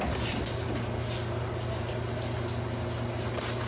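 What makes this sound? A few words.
filing cabinet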